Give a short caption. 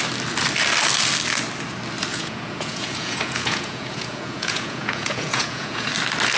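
Plastic food packaging being handled.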